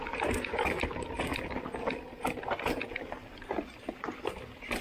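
Mountain bike rolling down a rocky dirt singletrack: tyres crunching over soil and stones, with frequent irregular clatters and knocks from the chain and frame.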